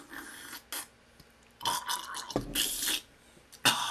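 A man sipping noisily from a mug, then a short burp.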